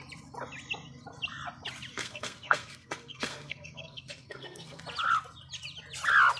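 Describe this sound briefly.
Chickens clucking while they feed, with chicks giving short high peeps.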